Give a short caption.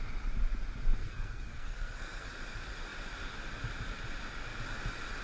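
Small ocean waves breaking and surf washing over the sand, with wind buffeting the microphone.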